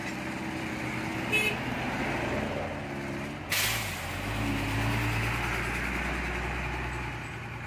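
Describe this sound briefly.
Diesel engine of earthmoving machinery running under work.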